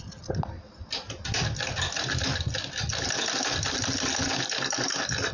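Domestic straight-stitch sewing machine stitching two layers, PVC leather and its lining, together in a fast, even run of needle strokes. The run starts about half a second in and stops just before the end, after a single click and some handling of the fabric.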